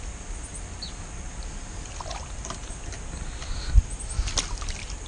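Kayak being paddled: small water splashes and drips from the paddle, with one sharp knock against the plastic hull about three and a half seconds in and a few lighter knocks just after, over a low rumble.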